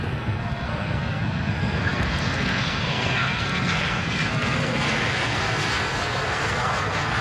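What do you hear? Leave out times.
Boeing 737-800's CFM56-7B turbofan engines at takeoff thrust as the jet rolls, lifts off and climbs away.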